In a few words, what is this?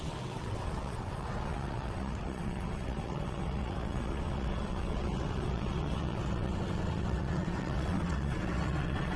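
traffic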